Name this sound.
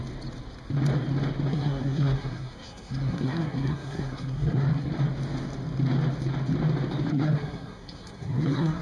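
snare drum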